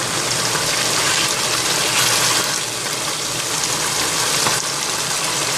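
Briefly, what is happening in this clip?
Chicken and bora long-bean stew simmering in a nonstick frying pan: a steady bubbling, sizzling hiss.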